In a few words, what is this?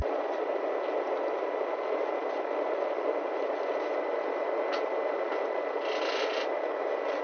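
room tone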